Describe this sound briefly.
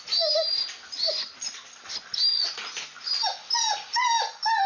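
Doberman whining.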